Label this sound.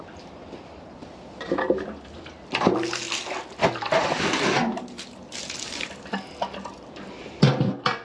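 bucket pouring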